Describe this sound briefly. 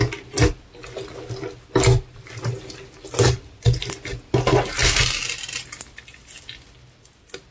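Hands pressing and poking a large crunchy slime packed with beads, sequins and straw pieces.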